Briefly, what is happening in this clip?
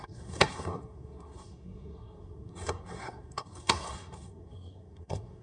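Strawberries handled and cut with a kitchen knife on a plastic cutting board.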